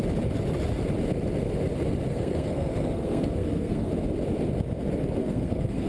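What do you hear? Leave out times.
Steady low rumble of a sled sliding fast down a groomed snow run at about 40 km/h, mixed with wind rushing over the microphone.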